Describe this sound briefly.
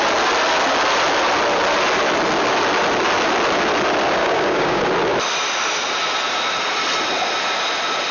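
Jet engines on a carrier flight deck.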